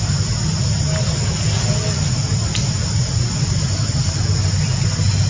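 Steady high-pitched insect chorus over a constant low rumble, with a few faint ticks and one brief chirp about two and a half seconds in.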